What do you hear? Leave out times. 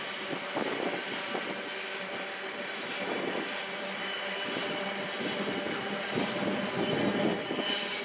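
Empty biomass hopper wagons of a freight train rolling past at speed. The wheels clack over rail joints under a steady wheel squeal.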